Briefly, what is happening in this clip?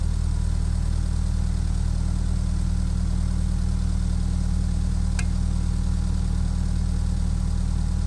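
International Harvester 784 tractor's diesel engine running at a steady speed while its hydraulics tip a trailer. The note holds level throughout.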